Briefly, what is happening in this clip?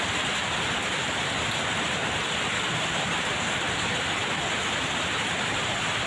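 Steady, even hiss of background noise with no distinct knocks, clanks or voices.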